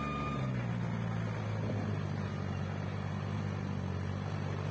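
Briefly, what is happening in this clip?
New Holland 3630 tractor's diesel engine working hard under a heavy load, pulling two loaded sugarcane trolleys.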